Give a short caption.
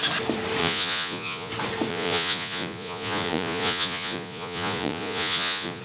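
Automatic pouch packing machine running in a steady cycle.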